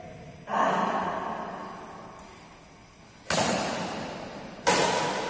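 Badminton rackets striking a shuttlecock in a rally, four sharp hits (the first softer) that echo and fade slowly in a large, bare hall.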